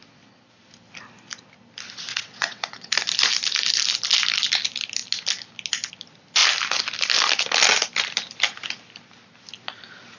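Foil wrapper of a 2007 Bowman Chrome baseball card pack crinkling as it is handled and torn open. It comes in two spells of rustling, one starting about one and a half seconds in and one about six and a half seconds in.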